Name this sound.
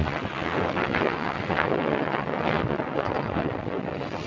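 wind noise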